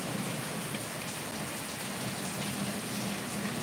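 A steady, fairly quiet hiss of background noise with no distinct events.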